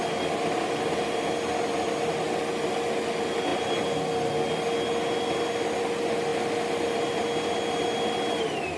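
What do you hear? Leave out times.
Hoover upright vacuum cleaner running steadily, its motor whine holding one pitch.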